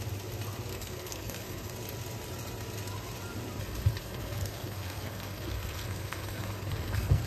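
Chicken and rice cakes frying in a nonstick pan with a faint, steady sizzle. A few soft knocks, one about halfway through and a couple near the end, come as mushrooms and fishcake are pushed off a wooden cutting board into the pan.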